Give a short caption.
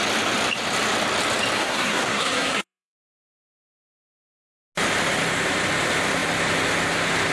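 Crawler-mounted down-the-hole drilling rig running steadily as its drill mast is raised upright.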